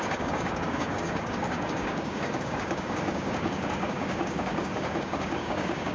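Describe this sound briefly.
Atlas horizontal steam engine running steadily, its flywheel and drive belts turning, with steam escaping around the cylinder.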